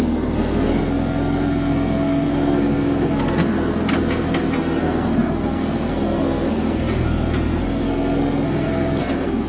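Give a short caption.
Kubota M6060 tractor's four-cylinder diesel engine running steadily while pulling a rear grading blade through dirt.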